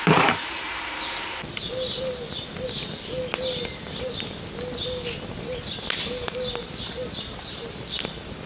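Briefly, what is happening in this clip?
Birds chirping in quick repeated notes.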